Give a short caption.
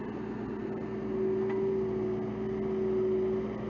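Skid-steer loader's engine running at a steady throttle while it works a hydraulic tree spade, a constant loud drone that does not change.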